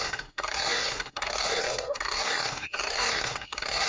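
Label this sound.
scraping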